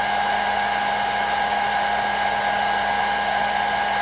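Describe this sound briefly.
Hair dryer running at a constant speed: a steady rush of air with a high whine over it, unchanging.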